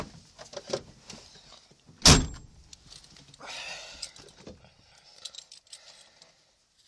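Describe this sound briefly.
Car keys jangling and clicking at the ignition on the steering column.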